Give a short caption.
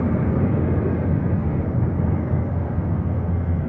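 Antonov An-22's four NK-12 turboprop engines with eight-bladed contra-rotating propellers running on the ground.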